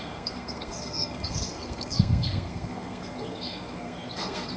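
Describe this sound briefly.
Outdoor birdsong: several small birds singing and chirping throughout, a busy mix of short high notes and rapid trills.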